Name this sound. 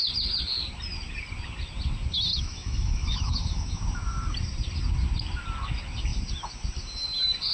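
bird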